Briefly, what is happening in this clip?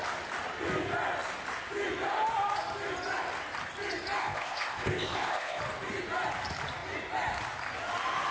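Basketball game sounds: a ball bouncing on a hardwood gym floor and sneakers squeaking, with crowd voices throughout.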